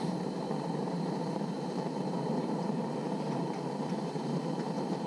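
A Coleman pressure lantern burning with a steady hiss, just lit.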